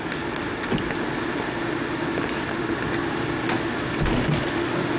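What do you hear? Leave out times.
Hailstones striking hard surfaces in a storm: irregular sharp clicks and knocks, several in quick clusters, over a steady hiss of rain.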